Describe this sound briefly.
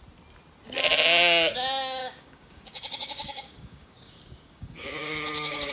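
Zwartbles sheep bleating several times, quavering calls.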